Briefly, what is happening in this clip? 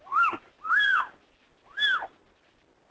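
Newborn kittens mewing: a string of short, high, squeaky cries, each rising and falling in pitch.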